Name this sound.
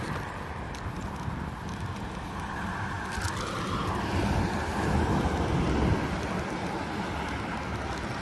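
road traffic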